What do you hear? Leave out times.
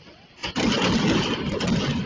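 Mascletà fireworks by Pirotècnia Camp del Túria going off.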